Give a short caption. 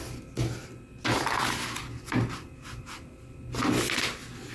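A sheet of paper being folded over by hand and creased flat: several short rustling swishes.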